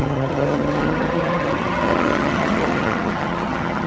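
BMW M6 E63's 5.0-litre V10 with a Supersprint exhaust accelerating hard through a tunnel, heard from inside the car. The revs climb for about two and a half seconds, then fall back and start climbing again.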